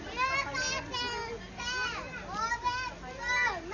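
Young children's high-pitched voices calling out and squealing in a string of short excited cries, the loudest near the end.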